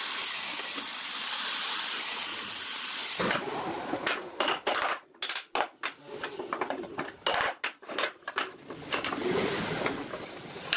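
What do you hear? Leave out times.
Woodworking tools at work.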